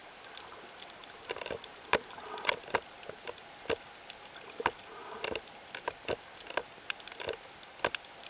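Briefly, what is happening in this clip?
Underwater ambience picked up by a camera: irregular sharp clicks and crackles, some in quick clusters, over a steady hiss and a thin, steady high tone.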